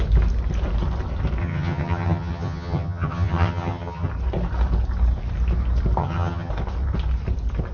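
Wooden spoon stirring pasta through thick tomato sauce in a stainless steel pan: soft, irregular wet squelching and scraping with small clicks, over a low steady hum.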